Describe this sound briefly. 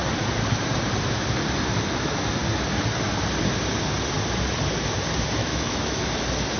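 River water rushing over a small rocky cascade, a steady noise.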